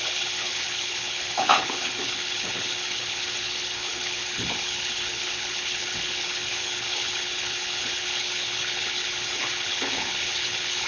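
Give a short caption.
Pork pieces sizzling as they fry in a metal pot, with a spatula scraping and knocking against the pot as they are stirred.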